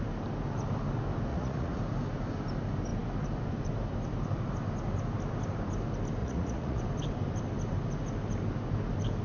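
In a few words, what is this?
bird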